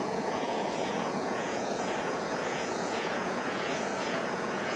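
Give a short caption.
Handheld propane torch burning with a steady rushing hiss as its flame plays over a wooden board.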